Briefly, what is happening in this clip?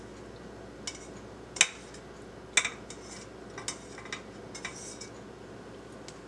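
A kitchen utensil scraping and clinking against a skillet and a ceramic serving bowl as stir fry is pushed out of the pan: scattered short clinks.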